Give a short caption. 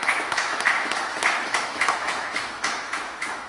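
Small audience applauding, individual claps heard clearly.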